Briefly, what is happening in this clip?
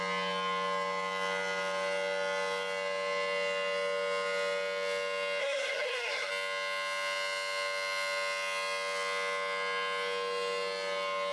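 Pole-mounted electromechanical outdoor warning siren sounding a steady chord-like tone.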